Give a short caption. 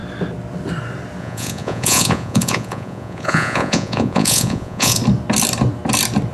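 Socket ratchet wrench clicking in quick runs while a windshield wiper arm's retaining nut is tightened, after a few scattered knocks and clicks of the wiper arm and tools being handled.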